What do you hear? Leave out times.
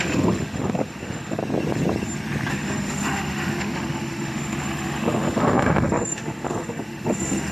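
A 1987 Chevrolet Silverado pickup's engine running at low revs while the truck crawls over rocky ground, with a few surges of throttle that swell and fall back.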